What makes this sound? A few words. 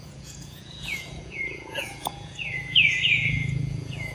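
bird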